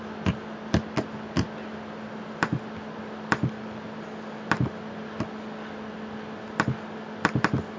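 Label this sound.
computer mouse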